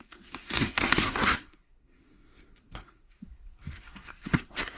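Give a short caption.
Cardboard shipping box being opened by hand: packing tape and cardboard tearing in irregular rips, with crinkling and knocks.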